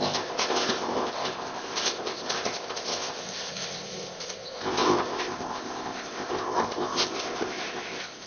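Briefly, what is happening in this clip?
Bagless upright vacuum cleaner running over carpet, its motor whine wavering in pitch as it is pushed back and forth.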